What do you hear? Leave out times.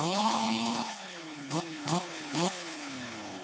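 Husqvarna two-stroke chainsaw revving with no load in the cut.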